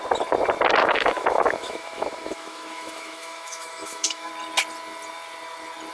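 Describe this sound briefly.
A steady hum of several held tones, with voices talking in three loud stretches.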